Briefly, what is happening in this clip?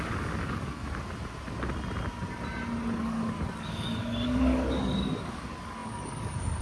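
Ferrari California T's twin-turbo V8 driving in city traffic among other vehicles.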